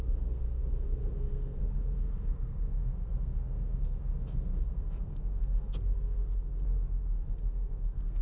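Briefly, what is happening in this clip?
Kia Optima SW's 1.7 CRDi four-cylinder turbodiesel heard from inside the cabin while driving: a steady low rumble of engine and road noise.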